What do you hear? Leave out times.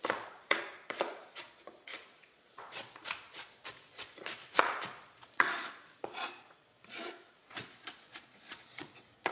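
Kitchen knife chopping and mincing a white onion on a wooden cutting board: an irregular run of sharp knocks against the board, mixed with longer scraping strokes as the blade is rocked and drawn through the onion.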